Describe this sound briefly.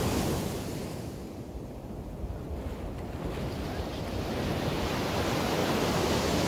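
Small sea waves breaking and washing onto the beach, with wind on the microphone.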